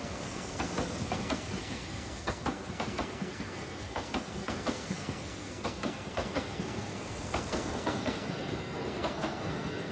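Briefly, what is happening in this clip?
Yellow Seibu Shinjuku Line electric commuter train passing close at track level, its wheels clicking over rail joints and points.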